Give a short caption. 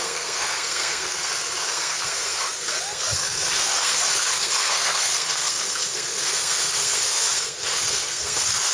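Skis sliding over soft, slushy spring snow on a downhill run, a steady rushing hiss mixed with wind on the microphone, swelling and dipping with the turns.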